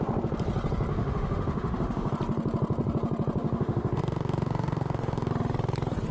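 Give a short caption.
Tillotson 212 single-cylinder engine on a minibike running as the bike is ridden slowly, its revs shifting up and down.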